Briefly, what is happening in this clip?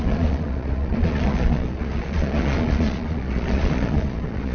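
Intermodal freight train hauled by electric locomotives passing close at speed.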